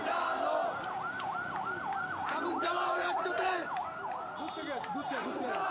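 A siren in a fast yelping cycle, rising and falling about three times a second, over a shouting crowd. The yelping stops about five seconds in.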